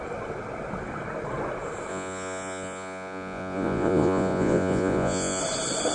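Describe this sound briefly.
Scuba diver breathing underwater through a regulator.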